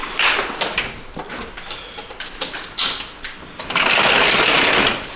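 Sliding glass balcony door and louvred shutters being opened, with sharp clicks and rattles from the latch and frame. About four seconds in, a rush of wind and surf noise comes in through the opening door.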